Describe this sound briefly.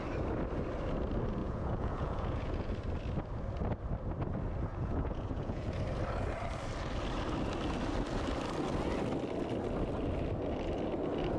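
Wind buffeting the microphone at downhill longboarding speed, over the steady rumble of longboard wheels rolling on rough asphalt.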